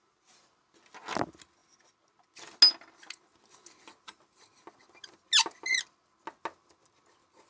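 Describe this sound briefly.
Scattered small clicks, taps and short scrapes from handling a compact fluorescent bulb's plastic base.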